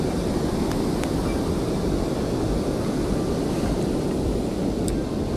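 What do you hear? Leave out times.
Steady wind buffeting the microphone over water lapping against a small fishing boat's hull, with a few faint clicks.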